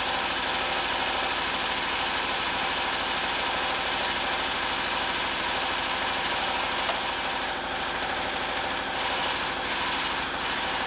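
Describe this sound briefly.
Frame-straightening rack's hydraulic pump running with a steady hum while its chain pulls on the crushed rear body panel.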